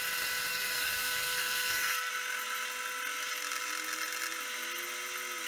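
Drill press running with a faint, steady whir, spinning a rusty saw screw in its chuck while its head is scoured with sandpaper and steel wool. The whir cuts off suddenly near the end, followed by a couple of small clicks.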